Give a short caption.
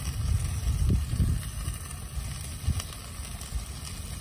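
Chicken pieces sizzling in a hot cast-iron pan inside a Roccbox pizza oven: a steady, bright hiss with an uneven low rumble underneath.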